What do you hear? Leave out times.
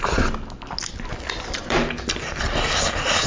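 Two people chewing and biting into duck curry and rice eaten by hand: wet, irregular chewing and crunching close to the microphone.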